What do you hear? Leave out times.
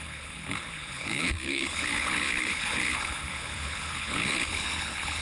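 Motocross bike engine revving up and dropping back again and again, heard from on the bike while riding a dirt track, over a steady rushing noise. A few sharp knocks cut through at points.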